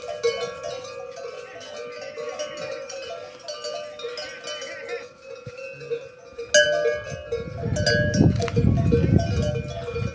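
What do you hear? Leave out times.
Bells hung on camels' necks clanking and ringing continually, many overlapping strikes, as the herd moves about.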